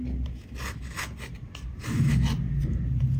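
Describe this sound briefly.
Small serrated blade scraping a dried black coating off a rubber sole: faint, irregular scratchy strokes with short pauses between, as the crust flakes away.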